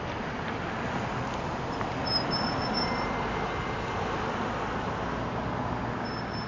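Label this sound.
traffic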